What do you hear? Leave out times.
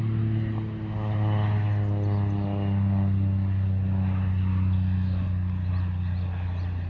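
Small propeller airplane flying low overhead.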